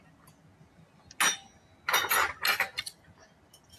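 Cutlery clinking and scraping against a plate: one sharp clink about one and a half seconds in, then a quick cluster of three more around two to three seconds in.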